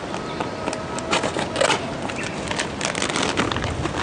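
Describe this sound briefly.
Plastic bag of partly frozen cut bait crinkling and rustling as it is opened and handled, in irregular crackles.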